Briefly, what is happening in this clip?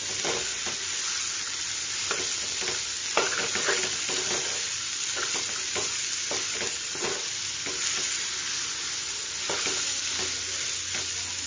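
Chopped cluster beans frying in oil and onion paste in a metal pan, sizzling, with a metal spatula scraping and knocking against the pan as they are stirred.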